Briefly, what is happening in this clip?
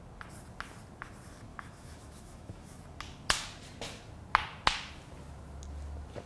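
Chalk writing on a blackboard: irregular taps and short scratchy strokes as letters are written, faint throughout.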